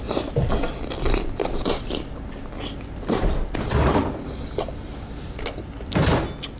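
Close-up eating sounds: boiled samgyetang chicken being bitten off the bone and chewed, with a series of irregular mouth noises.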